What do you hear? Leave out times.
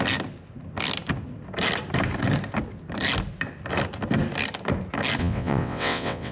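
Hand socket ratchet turning out an 8 mm bolt.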